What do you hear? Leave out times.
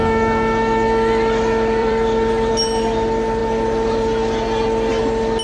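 Marching band's brass section, sousaphones, trumpets and horns, holding one long sustained note that comes in sharply and stays steady.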